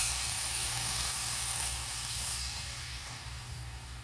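Evolution metal-cutting miter saw's blade freewheeling after a cut through steel rod, with a hiss and a high whine. The whine holds, then falls steadily in pitch and fades over the last couple of seconds as the blade spins down.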